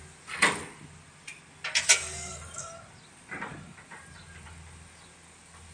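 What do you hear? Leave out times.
Sharp metallic clanks and knocks from work on the hydraulic hose fittings of a JCB backhoe boom.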